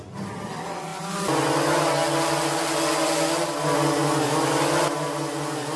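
Quadcopter drone's propeller buzz, a steady hum of several tones that wavers slightly in pitch, growing louder about one and a half seconds in.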